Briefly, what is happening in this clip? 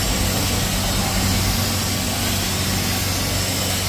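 Truck-mounted carpet-cleaning machine running steadily: a constant engine drone under a strong, even rushing hiss of vacuum and spray.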